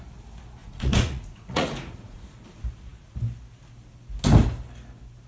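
Knocks and thumps of someone moving about and handling things out of sight: two about a second and two seconds in, a few fainter ones, and the loudest about four and a half seconds in.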